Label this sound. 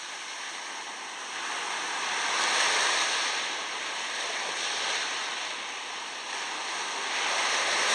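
ocean waves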